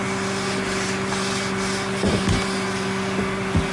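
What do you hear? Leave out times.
Steady low hum.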